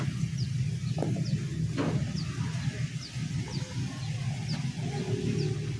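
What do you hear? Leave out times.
A small bird chirping faintly and repeatedly.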